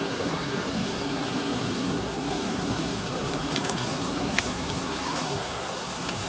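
Steady city-street traffic noise with a low rumble. A single sharp knock comes near the end.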